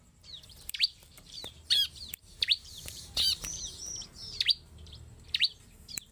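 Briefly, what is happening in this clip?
Bar-winged prinia (ciblek) calling.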